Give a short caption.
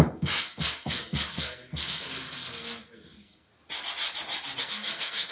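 Hand-sanding the edges and corners of a small piece of wood with a sanding block.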